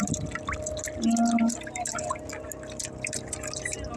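Water dripping and splashing in small scattered ticks as a fishing handline is pulled up out of the sea beside an outrigger boat.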